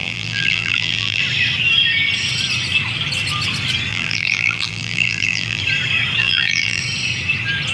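Several birds chirping and singing at once, a dense run of short high calls and quick gliding notes, over a low steady hum. A single sharp click about four and a half seconds in.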